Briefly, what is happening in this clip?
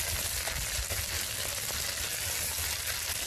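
Hot oil sizzling steadily in a pot of fried fish, with a few faint clicks as the pieces are pushed and packed together by hand.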